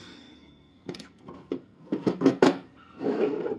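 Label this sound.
planer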